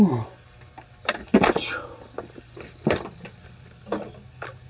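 A crucian carp being played on a pole rod and landed: splashes at the surface and knocks of tackle, several short bursts a second or so apart. At the very start there is a brief falling vocal sound.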